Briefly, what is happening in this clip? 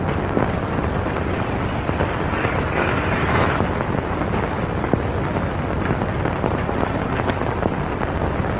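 Steady hiss with frequent small crackles and pops: the surface noise of an early-1930s optical film soundtrack.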